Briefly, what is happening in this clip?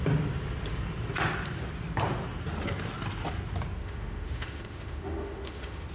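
Packaging being handled: cardboard box and plastic wrapping crinkling and rustling as the parts of a mini chopper are pulled out and unwrapped, with scattered sharp knocks and clicks as the plastic bowl and other pieces are set down on a tile floor.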